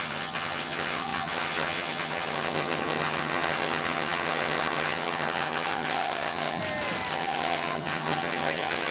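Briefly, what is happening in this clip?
Firecrackers banging and crackling again and again over the noise of a dense street crowd's voices.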